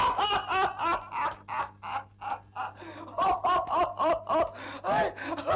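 A man laughing heartily in repeated bursts.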